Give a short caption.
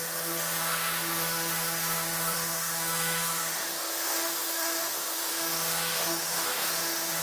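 Festool orbital sander running against the fiberglass edges of a bow limb.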